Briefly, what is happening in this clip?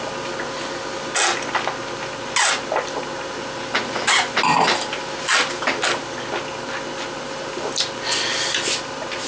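A person tasting red wine: a string of about eight short, sharp slurps and sucks as the wine is drawn in and worked around the mouth.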